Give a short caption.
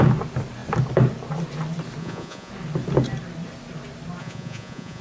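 Light clicks and knocks of hands handling wires and small parts.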